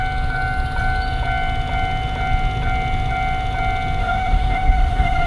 Mingde St., Huatan Township - Near the railway
Near the railway, Bird call, Traffic sound, The train passes by
Huatan Township, Changhua County, Taiwan, March 2017